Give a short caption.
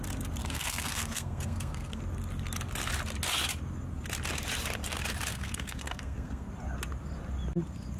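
Aluminium foil crinkling and crackling in irregular bursts, with short pauses, as a foil-wrapped parcel is handled and unwrapped by hand.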